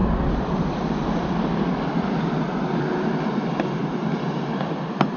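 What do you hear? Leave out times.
A screwdriver clicking sharply against a metal reversing-camera bracket a few times.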